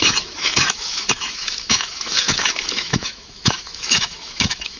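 A digging tool chopping into earth, about two strokes a second, with a short pause about three seconds in.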